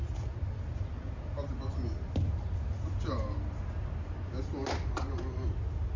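Two sharp kicks of a soccer ball by a bare foot, about two and a half seconds apart, over a steady low rumble.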